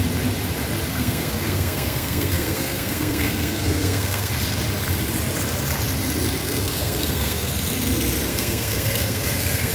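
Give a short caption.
Park ambience: a steady hiss over a low rumble, with faint voices of people in the distance now and then.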